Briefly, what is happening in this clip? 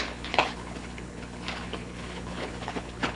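Wrapping paper crinkling and tearing in irregular bursts as a Labrador chews and paws open a wrapped gift, over a steady low hum.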